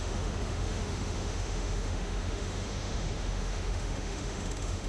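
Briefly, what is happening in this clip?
EMD 16-645E two-stroke V16 diesel engine of a G26CU locomotive running with a steady low drone as the locomotive rolls slowly closer.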